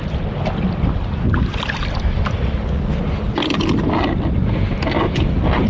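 Wind rumbling on the microphone aboard a kayak, with a sharp knock a little under three and a half seconds in, followed by a run of smaller knocks and clatter.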